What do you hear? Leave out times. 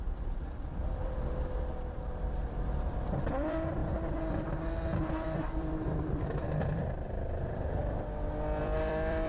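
Infiniti G37 sedan's 3.7-litre V6, with a 3-inch single-exit exhaust and resonated test pipes, heard from inside the cabin.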